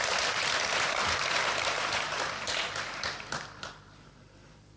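Audience applauding, the clapping dying away about four seconds in and leaving only a faint steady hum.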